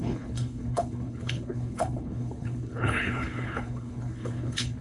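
Close-up chewing of a sandwich, with repeated wet mouth clicks about every half second and a short louder stretch of chewing about three seconds in. A steady low hum runs underneath.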